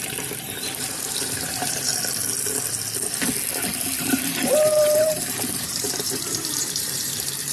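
Kitchen tap running, its stream splashing onto live crabs in a plastic basin in a stainless-steel sink. A short pitched sound rises and holds briefly about four seconds in.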